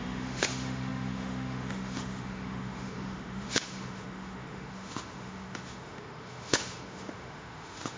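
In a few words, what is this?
tennis racket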